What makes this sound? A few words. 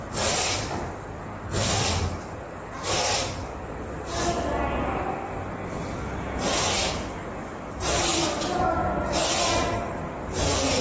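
peeling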